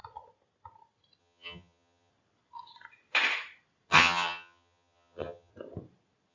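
Handling noise from a small power-supply circuit board and its wiring on a workbench: a series of short knocks and clatters, the two loudest about three and four seconds in.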